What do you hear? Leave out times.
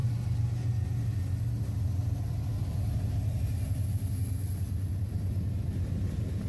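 Norfolk Southern freight train with a multi-unit diesel locomotive lashup passing close by.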